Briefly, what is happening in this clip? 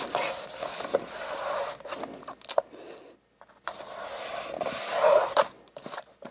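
Hands rubbing and smoothing damp, Mod Podge–glued paper flat onto a binder cover, a dry brushing rub over the paper.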